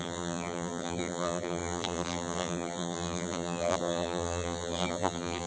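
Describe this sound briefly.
Insects trilling steadily in a high, even band, with faint short bird chirps repeating and a few soft clicks.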